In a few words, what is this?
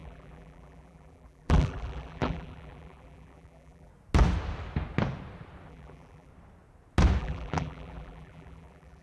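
fireworks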